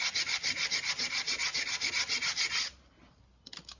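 Sandpaper rubbed by hand in quick back-and-forth strokes, about seven a second, over a softwood board to smooth a hardened hot-melt filler repair in a knot hole. The sanding stops about three seconds in, followed by a few faint clicks.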